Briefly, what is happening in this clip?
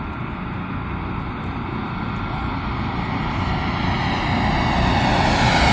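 Airbus A320 jet on landing approach.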